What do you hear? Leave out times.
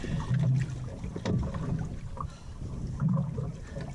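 Small boat's outboard motor running at idle, a steady low hum, under wind buffeting the microphone that makes the level rise and fall irregularly.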